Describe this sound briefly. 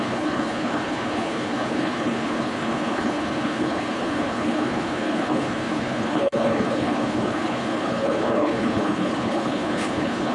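Steady whirring room hum, like a fan or air conditioner running, with two brief faint sounds over it later on.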